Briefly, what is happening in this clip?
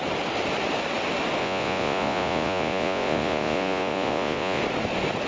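Heavy typhoon rain and strong wind making a steady, loud rushing noise.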